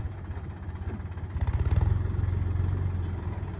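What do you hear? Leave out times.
Mahindra Yuvo Tech+ 415 tractor's 42 hp diesel engine running steadily under load as its front dozer blade pushes soil.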